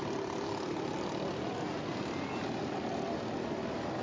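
Several small microstock race car engines buzzing together as the cars lap at speed, a steady overlapping drone whose pitches rise and fall as individual cars pass.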